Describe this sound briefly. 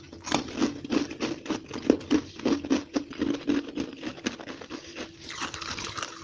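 Close-miked crunching and chewing of fluffy, frosty ice, dense crackling crunches coming in bursts, played back at double speed.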